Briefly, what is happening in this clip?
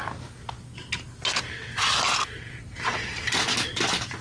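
Handling noises as a length of stranded wire and a thermal wire stripper are picked up and moved on a bench cutting mat.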